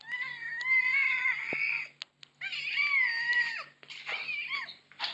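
A domestic cat yowling loudly for an egg: two long, wavering yowls, then several shorter calls near the end.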